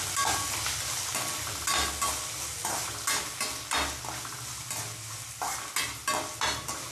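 Steel spatula scraping and knocking against a stainless-steel kadai while chopped onions with curry leaves and mustard seeds are stirred and sizzle in hot oil, sautéing until soft. The scrapes come about twice a second, over a sizzle that slowly fades.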